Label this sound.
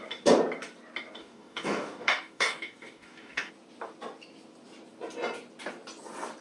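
cutlery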